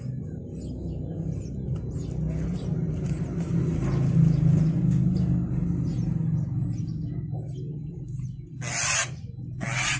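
Javan mynas at a nest box: faint, short high chirps run throughout over a low steady hum, then two loud rasping calls come about a second apart near the end.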